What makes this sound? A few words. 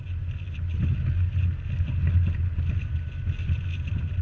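jeep engine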